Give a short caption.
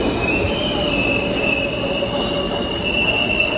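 New York City subway train entering an underground station and rolling past along the platform: a steady rumble of wheels on the rails.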